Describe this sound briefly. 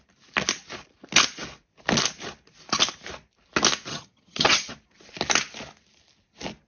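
Slime being pressed and squeezed by hand, giving a string of sharp crackles and pops.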